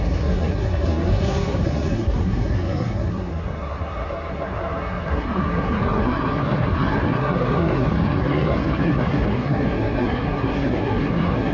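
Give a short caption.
Freight trains rolling across railroad bridges: a steady rumble and clatter of steel wheels on the rails. The sound changes abruptly a few times.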